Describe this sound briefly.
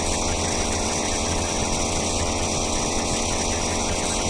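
Steady electrical hum, a buzz with no change and no other sound over it, typical of interference on a drain inspection camera's audio track.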